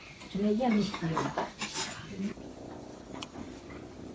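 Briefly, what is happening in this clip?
Tabby kitten purring steadily and low.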